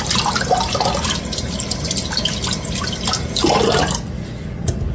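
Wet splashing and dripping with small irregular clicks, from hands lifting cooked lasagna noodles out of water in a bowl; it dies down about four seconds in.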